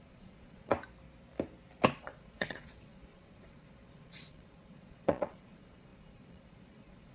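Hard clicks and knocks from a field-stripped M&P Shield Plus 9mm pistol slide and parts being handled on a table, five or six in all, the loudest about one and a half seconds in. There is a brief hiss of an aerosol cleaner sprayed onto the slide a little after halfway.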